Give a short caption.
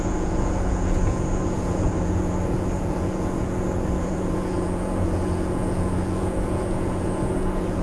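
Running sound of a JR East 211 series 2000-subseries electric multiple unit under way, heard from inside the car: steady wheel and motor noise with a constant low hum.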